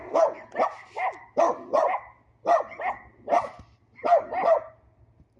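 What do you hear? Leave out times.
A dog barking over and over, in runs of several sharp barks with short pauses between them.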